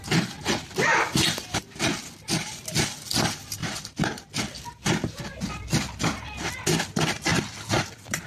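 A metal spoon clinking and scraping against a steel bowl as dry puffed rice is tossed and mixed, giving a quick, irregular run of clicks and rustles, with a louder scrape about half a second in.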